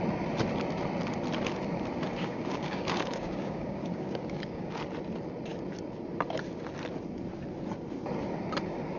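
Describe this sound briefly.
Small clicks and scrapes of gear being handled.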